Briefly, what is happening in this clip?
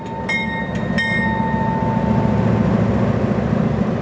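A GE D9-40CW diesel-electric locomotive.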